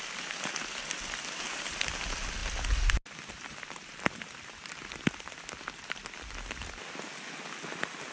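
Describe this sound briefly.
Steady rain falling in woodland, many single drops ticking through a constant hiss, broken by a few abrupt cuts.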